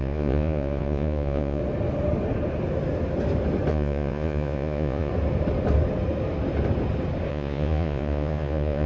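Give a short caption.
Yokohama Minatomirai Railway Y500 series electric train heard from inside the car while running through a subway tunnel. A steady running noise carries a faint humming tone from its Hitachi IGBT inverter-driven traction motors, and wheel clicks over rail joints come in small groups.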